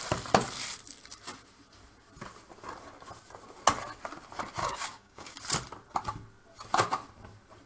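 Crinkling and tearing of trading-card pack wrappers and box cellophane being handled and opened, in scattered short rustles with a few sharp rips, the loudest just before the end.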